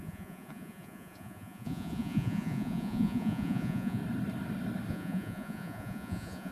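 Steady low engine drone that swells up about two seconds in and holds, then eases off toward the end.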